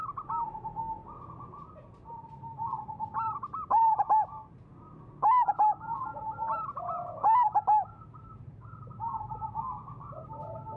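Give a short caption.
Zebra doves (perkutut) cooing: several birds calling back and forth in overlapping runs of quick, soft coo notes. One louder, nearer bird breaks in several times.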